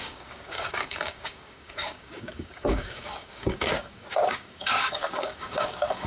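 Thin clear plastic wrap rustling and crinkling in faint, scattered crackles as a model railway coach is slid out of its foam box insert, with a light knock about three seconds in.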